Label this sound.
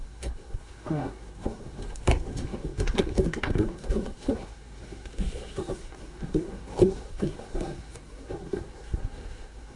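pumpkin carving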